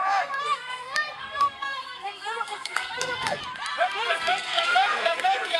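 Many voices shouting over one another at once, mostly high-pitched, like a sideline crowd and young players calling during a ruck.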